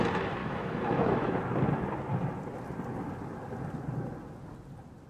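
A loud rumble starts suddenly, pulses in the first couple of seconds, then slowly dies away.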